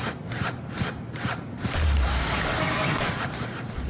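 Small toy robot's mechanism clicking and rasping: a run of quick clicks, about four a second, then a longer grinding rasp with one sharp click near the end.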